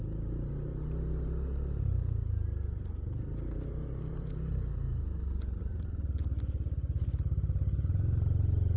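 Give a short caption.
Yamaha Aerox 155 scooter's single-cylinder engine and exhaust running under way at low speed.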